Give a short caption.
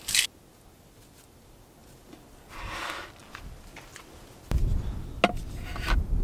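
Crackly scrapes and crunches of a bagel sandwich being assembled on a wooden cutting board.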